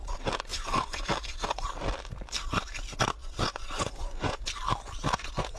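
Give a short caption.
Hard ice being crunched and chewed close to a clip-on microphone: a dense, steady run of sharp cracks and crackles, with some scraping as chunks of ice are broken apart by hand.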